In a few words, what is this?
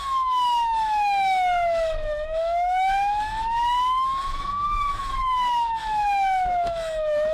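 police siren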